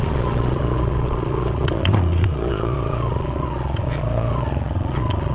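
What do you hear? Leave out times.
Motorcycle engine running at low speed over a rocky track, its pitch rising and falling with the throttle. Stones clack against the bike now and then.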